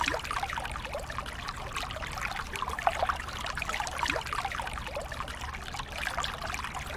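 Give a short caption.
A thin stream of water pouring down and splashing into shallow water, a steady dense spatter.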